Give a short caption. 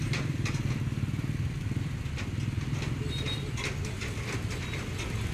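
Many small motorbike and scooter engines idling and pulling away in slow, crowded traffic, a steady rough drone with sharp clicks now and then.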